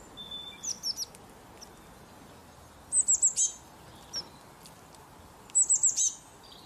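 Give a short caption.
Small birds chirping and calling.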